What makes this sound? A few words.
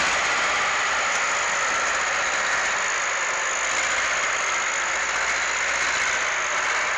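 skidder engine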